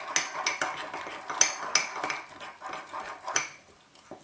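Metal spoon stirring thick Nutella mug-cake batter in a ceramic mug, clinking against the mug's sides about three times a second, then quieter strokes near the end.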